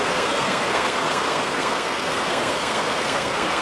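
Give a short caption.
River water rushing over rocks in a whitewater rapid, a steady noise.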